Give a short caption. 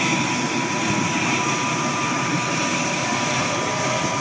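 US Coast Guard MH-60 Jayhawk helicopter on the ground with its turbine running and the rotors not yet turning: a steady high whine over an even rushing noise.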